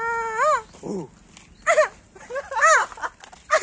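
An animal calling several times in high-pitched, drawn-out cries: two of about half a second each in the first second, then three shorter calls that rise and fall.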